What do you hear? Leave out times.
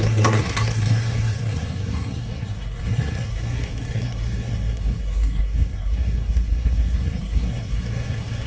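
The 1988 Toyota FJ62 Land Cruiser's 3F-E inline-six running rough after years of sitting, its steady idle dipping and swelling now and then. The owner traces the rough running to the airflow sensor.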